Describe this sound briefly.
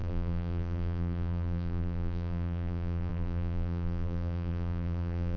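Tractor diesel engine running steadily, heard from inside the cab as a loud, constant low drone.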